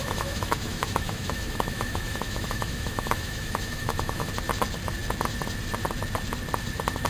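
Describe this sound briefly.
Homemade test-tube aeolipile heated by a Bunsen burner: the water inside is boiling, with rapid, irregular crackling clicks throughout.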